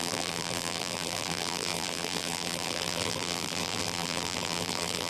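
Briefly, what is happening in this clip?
Food sizzling in a hot wok over a gas burner, stirred with a metal ladle.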